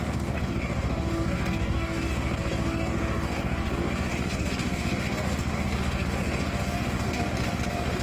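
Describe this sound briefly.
Ursus C-330M tractor's two-cylinder diesel engine running steadily under load, pulling a cultivator through the soil, heard from the driver's seat.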